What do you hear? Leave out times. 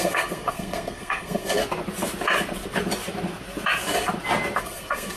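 A flat-pack table leg being screwed by hand into the tabletop: irregular wooden creaks, rubbing and small clicks as it turns.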